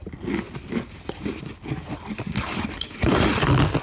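A person chewing and crunching an Oreo cookie close to the microphone, with a louder stretch of chewing and a low hum of the voice a little after three seconds in.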